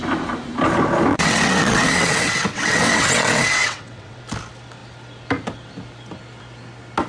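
A power drill runs for about three seconds with a steady whine, then stops. A low hum follows, with a few sharp knocks near the end.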